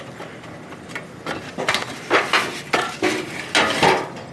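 Screwdriver clinking and scraping against a sheet-metal panel: a run of sharp metallic clicks and scrapes starting about one and a half seconds in, the loudest two near the end.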